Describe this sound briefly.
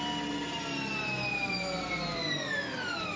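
Harley-Davidson LiveWire electric motorcycle's motor and drive whining as the throttle is twisted while the bike stays put.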